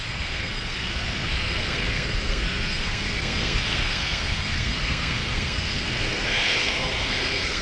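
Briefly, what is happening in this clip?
Lockheed L-1011 TriStar's Rolls-Royce RB211 turbofan engines running as the jet taxis: a steady jet roar and hiss.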